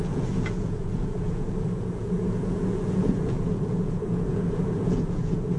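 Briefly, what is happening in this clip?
Steady low rumble of road and tyre noise heard inside the cabin of a Tesla Model 3 long-range all-wheel-drive electric car driving on city streets.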